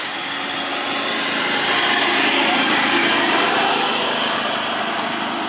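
Engine noise from something passing in the distance, swelling to a peak about two and a half seconds in and then slowly fading.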